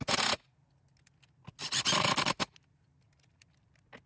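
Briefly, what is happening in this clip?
Cordless drill running in short bursts, boring pilot holes into a wooden mounting block.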